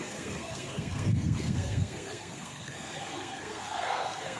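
Steady rain falling, an even hiss, with a brief low rumble about one and a half seconds in.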